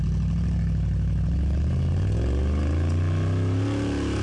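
Off-road trial vehicle's engine running close by, its pitch rising from about two seconds in as it revs up, then holding at the higher speed.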